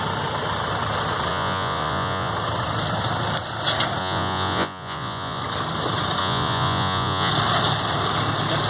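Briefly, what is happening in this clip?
Tractor engine running steadily as it pulls a John Deere 450 grain drill through tilled soil, with a few brief drops in the sound.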